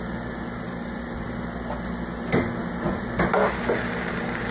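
Brushed-steel lid of a Cadence Sapore 1500 grill sandwich press being handled and shut, with a light knock about two seconds in and a louder one a second later, over a steady low hum.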